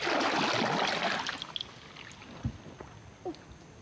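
Kayak paddle stroke: a splashy swish of water in about the first second, then faint drips and a few light knocks.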